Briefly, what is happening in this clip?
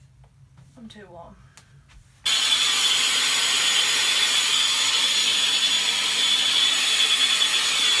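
Handheld hair dryer blowing, a steady rush of air with a high whine.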